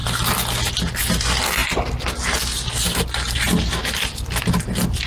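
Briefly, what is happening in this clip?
Thin protective-film scraps peeled from polycarbonate sheet being crumpled and torn by hand: an irregular run of crinkling and tearing over a steady low hum.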